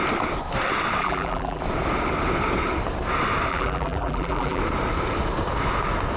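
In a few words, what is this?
breathing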